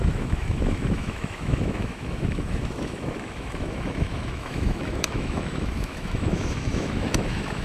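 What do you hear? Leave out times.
Wind buffeting the microphone of a camera carried on a moving mountain bike, a steady rumble with the tyres rolling over a gravel path. A few light, sharp clicks come through now and then.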